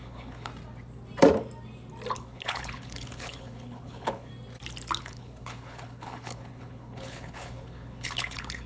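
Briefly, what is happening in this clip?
Water dripping and splashing as lettuce leaves are rinsed in plastic tubs of water, with many scattered clicks and knocks from handling.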